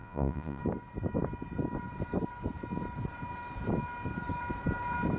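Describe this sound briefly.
A railway level-crossing alarm sounds a steady, multi-pitched tone as KiwiRail diesel locomotives approach hauling a container train. Wind buffets the microphone irregularly throughout.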